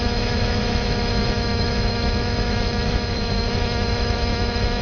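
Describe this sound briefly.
Quadcopter drone's electric motors and propellers, heard from its onboard camera: a steady multi-tone whine over a low rushing noise.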